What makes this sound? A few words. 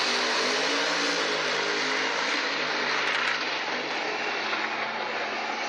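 race car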